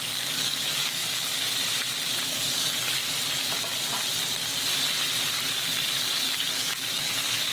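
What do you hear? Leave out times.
L-bone steak searing with a steady frying sizzle.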